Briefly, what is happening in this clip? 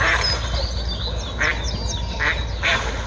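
Ducks quacking on and off.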